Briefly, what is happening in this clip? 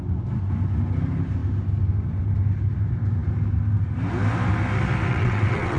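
Drag race launch of a Ford-powered 1968 AMX against a white Ford Mustang, both with manual gearboxes: engines rumbling at the starting line.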